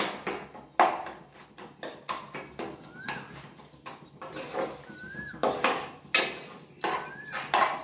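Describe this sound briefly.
Steel ladle scraping and knocking against the sides and bottom of an aluminium pressure cooker while stirring thick masala, in quick irregular clacks.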